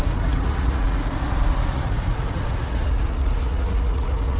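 Semi truck's diesel engine running, heard from inside the cab as the truck moves off. The low rumble grows heavier about three seconds in.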